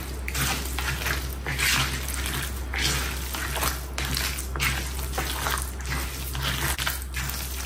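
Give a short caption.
Hands kneading raw beef mince mixed with chopped onion, egg and herbs in a bowl: faint, irregular wet squelching and squishing.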